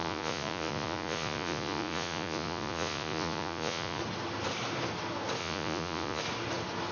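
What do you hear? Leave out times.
Horizontal pouch filling and packing machine with an auger powder filler running on test: a steady mechanical clatter over a constant hum.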